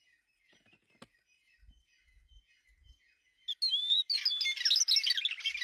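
Bird calls: a few faint chirps at first, then from nearly four seconds in a loud run of rapid, falling notes that carries on to the end.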